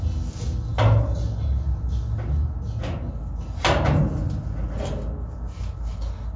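A chrome bumperette being handled and test-fitted against a car's metal front end: a few hard metal clunks, the clearest about half a second in and about three and a half seconds in, over a steady low rumble.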